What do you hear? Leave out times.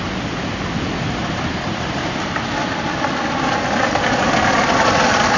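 Skateboard wheels rolling over pavement, a steady rolling noise that grows louder as the board comes closer.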